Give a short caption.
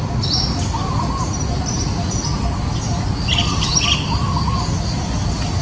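Wild birds chirping: many short, high chirps.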